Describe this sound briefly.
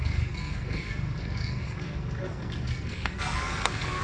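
Huina RC dump truck's tipper-bed motor running as the bed lowers.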